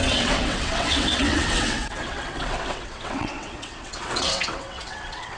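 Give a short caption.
Tempura-battered fish fillets deep-frying in hot oil.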